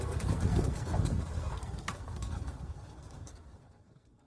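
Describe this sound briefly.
Racing pigeons taking off inside the wooden loft.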